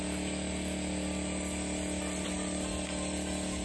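Portable generator running steadily, a constant low hum.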